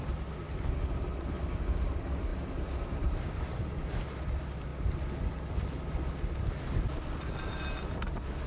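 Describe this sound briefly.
Wind buffeting the microphone over the steady rush of water as a sailing yacht moves fast through choppy sea, its bow wave and wake foaming past the hull.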